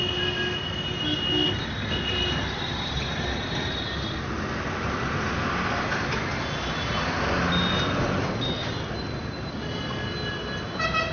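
Road traffic running steadily, with vehicle horns sounding now and then and a short horn toot near the end.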